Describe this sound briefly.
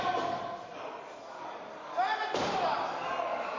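Wrestlers' bodies hitting the ring mat, several heavy slams and thuds.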